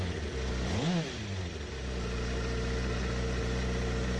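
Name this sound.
motorcycle engine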